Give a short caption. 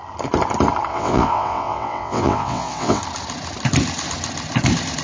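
A small model engine running.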